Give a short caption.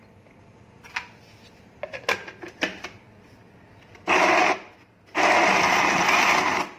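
Countertop blender grinding falsa berries with mint leaves and water: two short pulses.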